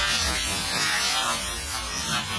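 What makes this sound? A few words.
water splashing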